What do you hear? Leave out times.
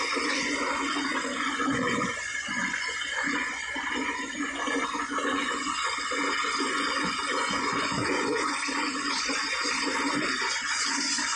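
Kitchen tap running steadily while smoked pork neck bones are rinsed under it.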